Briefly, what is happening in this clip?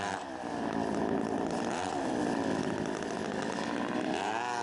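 Vintage multi-engine go-kart dragster's small two-stroke kart engines running hard, their pitch rising and falling as the throttle opens and closes.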